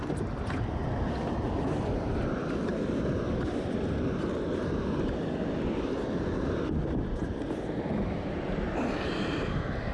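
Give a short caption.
Steady rushing of wind and water around a small metal jon boat, with a few knocks and thumps on the hull.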